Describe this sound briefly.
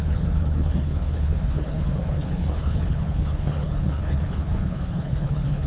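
Car cabin noise while driving on a wet highway in heavy rain: a steady low rumble of engine and tyres.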